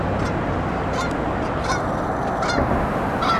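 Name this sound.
goose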